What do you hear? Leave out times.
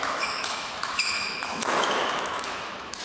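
Table tennis rally: repeated sharp clicks of the ball off the bats and table, with shoes squeaking on the court floor, echoing in a large hall.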